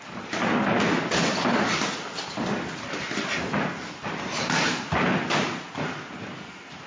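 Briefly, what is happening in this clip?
Kickboxing bout in a ring: gloved punches and kicks landing, with feet shuffling and stamping on the canvas.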